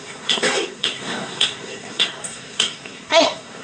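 Five sharp clicks, evenly spaced at about two a second, made by a person calling a small dog back up onto a bed.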